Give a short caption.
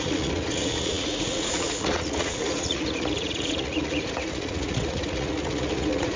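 Bicycle rolling along an asphalt road: a steady mechanical hum from the moving bike.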